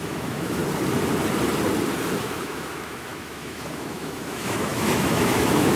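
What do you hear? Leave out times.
Ocean waves breaking and washing up on a sandy beach.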